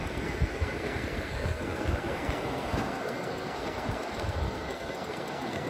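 Fast-flowing river water rushing steadily, with an uneven low rumble of wind buffeting the microphone.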